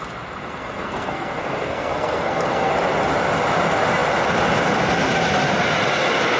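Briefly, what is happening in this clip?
Freight train of tank-container and container wagons passing close by on the rails.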